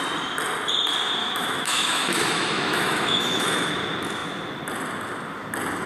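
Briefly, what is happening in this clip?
Table tennis rally.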